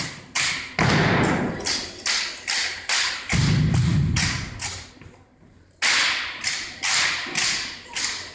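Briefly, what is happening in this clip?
Exhibition drill team's synchronized routine.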